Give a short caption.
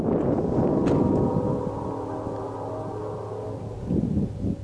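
Wind buffeting the microphone outdoors.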